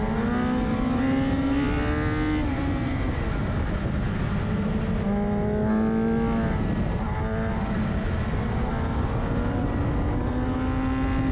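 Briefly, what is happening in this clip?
BMW S1000RR inline-four sportbike engine under hard acceleration on track, its pitch climbing through the revs several times and falling back under braking and gear changes, with heavy wind noise.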